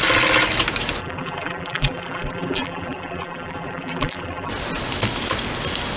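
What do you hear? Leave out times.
Brother home sewing machine stitching through layers of vinyl: a click.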